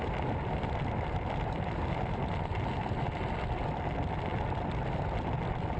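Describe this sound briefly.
Steady wind rush and low rumble on a handlebar-mounted camera's microphone, with tyre and road noise from a road bike rolling along asphalt.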